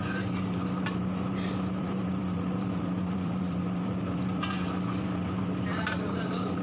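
A steady low mechanical hum, like a fan or burner, under a few light knocks and scrapes of a wooden spatula against a large pot of simmering curry.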